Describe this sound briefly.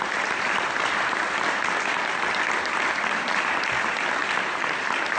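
Audience applauding: many hands clapping in a dense, steady patter that starts all at once.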